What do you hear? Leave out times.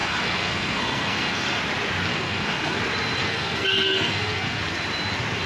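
Steady rain and traffic noise on a wet city road, with vehicle horns.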